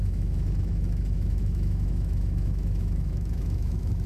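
Canal hire boat's inboard engine running steadily at slow cruising speed, a constant low engine note heard from on board.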